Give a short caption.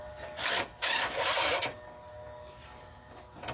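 Cordless drill driving a 10 mm fastener into a plastic header panel.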